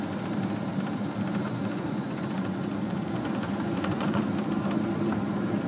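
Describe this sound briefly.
Boeing 777 jet engines and rushing airflow heard from inside the cabin during landing.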